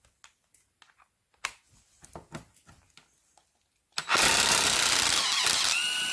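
Parkside cordless impact wrench hammering on a rusted bolt for about a second and a half, starting about four seconds in. It then runs on with a steady whine as the bolt turns, and winds down in pitch when the trigger is released. Light handling clicks of the tool come before it.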